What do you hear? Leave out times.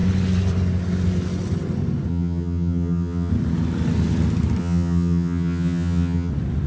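A column of motorcycles riding past one after another at low speed.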